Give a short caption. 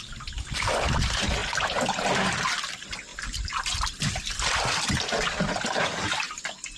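Water being bailed by hand from a small boat's flooded, fish-filled hold with a plastic scoop.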